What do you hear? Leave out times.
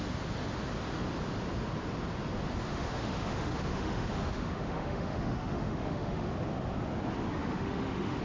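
Ocean surf washing onto a sandy beach, with wind rumbling on the microphone.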